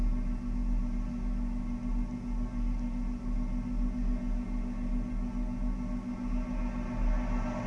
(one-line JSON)
{"title": "Al Quoz - Dubai - United Arab Emirates - Traffic Through Metal Entrance Gates", "date": "2016-01-16 14:38:00", "description": "Traffic recorded through the metal gates at the entrance of the complex known as the \"Court Yard\". Recorded using a Zoom H4 and Cold Gold contact microphones. \"Tracing The Chora\" was a sound walk around the industrial zone of mid-Dubai.\nTracing The Chora", "latitude": "25.14", "longitude": "55.22", "altitude": "22", "timezone": "Asia/Dubai"}